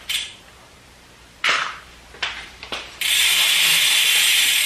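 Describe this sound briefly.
A few separate clicks and knocks.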